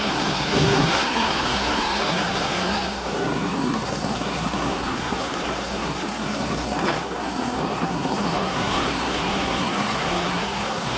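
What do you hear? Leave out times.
Handheld gas torch burning with a steady rushing flame while it heats copper pipe and brass fittings for sweat soldering.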